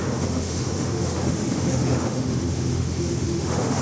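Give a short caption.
Engine of a Williams 280 jet-drive inflatable tender running steadily under way, with a low even hum and a rush of water and wind over it.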